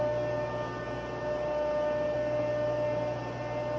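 Steady hum of running machinery, with several constant whining tones over a low drone, its loudness gently swelling and easing every couple of seconds.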